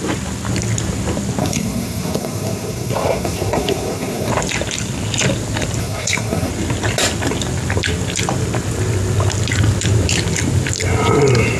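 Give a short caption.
Close-miked eating of a seafood boil by hand: chewing and mouth smacks, with many short, sharp clicks scattered irregularly as shrimp and mussels are picked apart.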